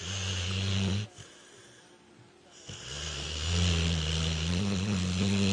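Dog snoring: two long, low, drawn-out snores, the first about a second long and the second about three seconds.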